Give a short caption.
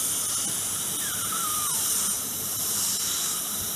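Surgical suction tip hissing steadily as it draws air and fluid from the mouth, with a few faint squeaks.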